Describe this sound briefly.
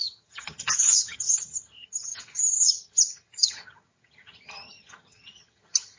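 Baby long-tailed macaque giving high-pitched squeaks and squeals: short calls that glide up and down, coming in repeated bursts with brief pauses between them.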